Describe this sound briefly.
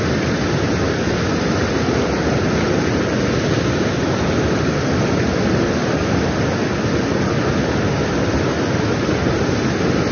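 Floodwater rushing steadily over a dam embankment, a constant even roar of pouring water.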